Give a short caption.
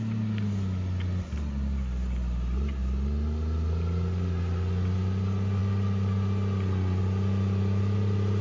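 Heavy earthmoving machine's engine working.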